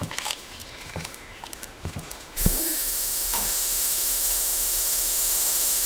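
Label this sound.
sizzling meat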